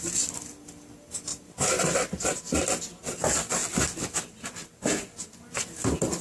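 Kittens and a cat scuffling in and around a cardboard box on a hardwood floor: irregular flurries of scratches, taps and knocks of paws and bodies against cardboard and floorboards, with a louder thump near the end.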